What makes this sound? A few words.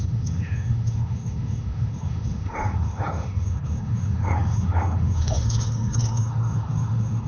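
cricket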